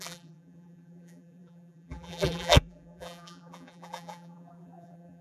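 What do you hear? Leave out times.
Parchment paper crinkling and tearing in bursts as it is peeled off a slab of set chocolate fudge.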